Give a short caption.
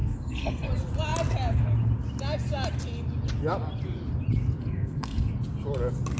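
Pickleball rally.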